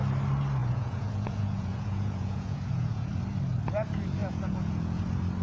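An off-road vehicle's engine idling steadily, with faint voices in the background and two small clicks.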